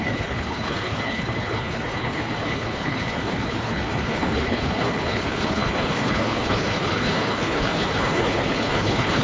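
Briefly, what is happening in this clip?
Steady mechanical hum and rushing background noise, with a faint constant high-pitched whine and a few faint knocks.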